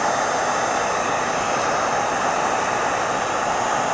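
Wagner HT1000 1,200-watt heat gun running, its fan blowing a steady rush of hot air onto the painted hull planking to soften the paint.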